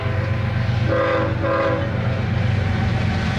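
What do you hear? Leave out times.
CSX freight diesel locomotives passing at speed.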